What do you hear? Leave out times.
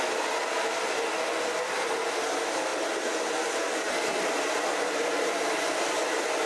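LECAN R-43M wet floor scrubber running steadily, its suction motor and twin rotating scrub brushes giving a constant hum and hiss as it scrubs the floor and vacuums up the dirty water.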